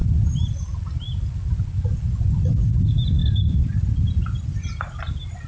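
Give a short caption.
Wind rumbling on the microphone, with small birds chirping repeatedly in the background.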